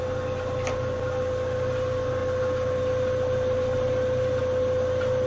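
Steady background hum with a constant, even whine held at one pitch, and a faint click about half a second in.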